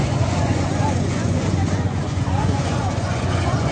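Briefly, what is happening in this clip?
Hubbub of a crowded street produce market: many voices talking over each other, none distinct, over a steady low rumble.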